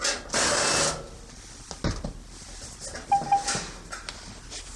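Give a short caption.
Sheet-metal rear console panel of a range being handled and lifted off.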